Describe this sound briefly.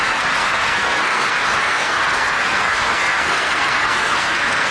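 Audience applauding at length after a lecture.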